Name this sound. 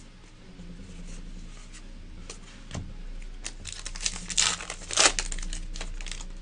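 card pack wrapper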